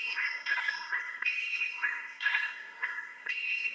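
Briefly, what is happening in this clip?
Greater racket-tailed drongo singing.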